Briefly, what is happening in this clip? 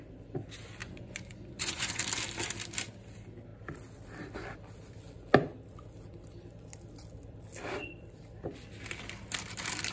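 Baking paper crinkling and rustling in bursts as hands set shaped brioche dough balls down on it.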